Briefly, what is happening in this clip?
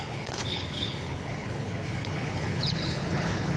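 Outdoor ambience: a few short bird chirps over a steady low rumble, with scattered sharp clicks.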